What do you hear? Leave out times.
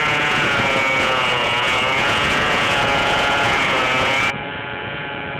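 Handheld petrol-engine cutter running at high speed, its pitch repeatedly dipping and rising as it is pushed into a steel rail-track bolt.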